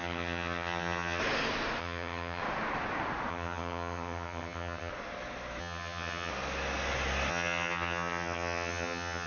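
Road traffic: cars driving past close by, their tyre and engine noise swelling as each one passes. One passes about a second in, and a louder one near the end, with a low engine hum underneath.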